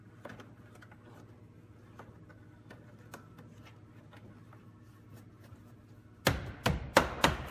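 Hands working the rubber weatherstrip and plastic cargo-area trim at the tailgate opening: faint rubbing and small clicks, then in the last second and a half about five sharp knocks in quick succession as the trim is pressed and tapped into place.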